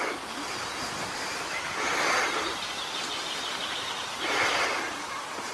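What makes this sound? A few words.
outdoor ambience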